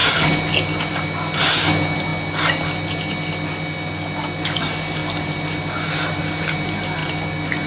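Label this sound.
eating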